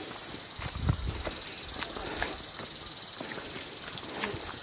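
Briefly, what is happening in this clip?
Steady high-pitched insect chorus, with scattered light clicks and knocks.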